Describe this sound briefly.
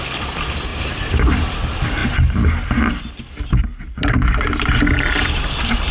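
Wind and sea water rushing on a boat at sea, with a low rumble and a few knocks.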